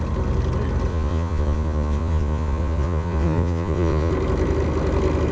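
Power drill running steadily under load, boring through the metal hub of a steering wheel.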